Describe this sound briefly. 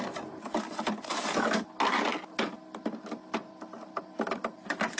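Food containers, tubs and cheese packs being put onto refrigerator shelves and into plastic drawers: a quick run of plastic clacks and knocks, with packaging rustling in between.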